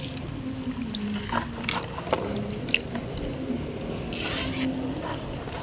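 Wet mesh fish trap being lifted from the water and handled over a plastic tub: water dripping and splashing, with scattered rustles and clicks from the net. A short splash comes about four seconds in.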